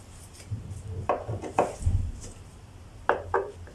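A screwdriver clicking against the plastic air-filter housing cover and its screws as they are checked for tightness: a few faint taps, two a little after one second and two more after three seconds.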